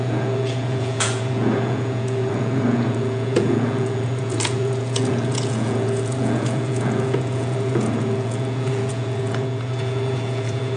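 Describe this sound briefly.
Thick mango purée slopping and dripping into a clear plastic food container, with a few sharp knocks, over a steady low hum.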